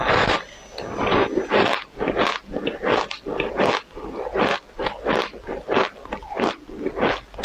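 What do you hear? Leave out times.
A person biting and chewing frost-crusted refrozen ice chunks close to a clip-on microphone.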